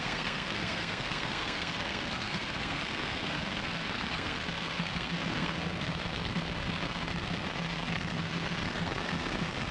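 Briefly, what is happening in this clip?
Long strings of firecrackers going off in a dense, unbroken crackle that holds steady throughout.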